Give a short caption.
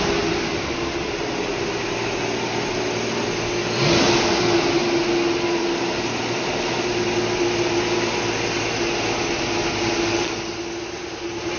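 The freshly rebuilt Ford 300 straight-six of a 1965 Mercury M100 pickup running just after start-up, with a steady tone over the engine noise.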